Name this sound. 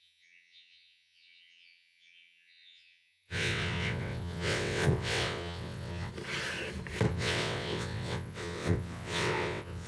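mop bucket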